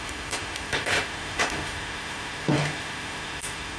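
Plastic K'nex rods and connectors clicking as they are handled and snapped together: five or six short, sharp clicks, irregularly spaced.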